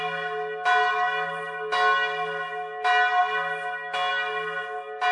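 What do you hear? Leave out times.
A bronze church bell swinging in its belfry, heard at close range.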